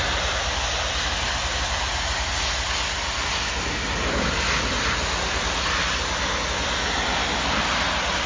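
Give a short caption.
Pressure washer spray hissing steadily over the low, even hum of the machine's engine.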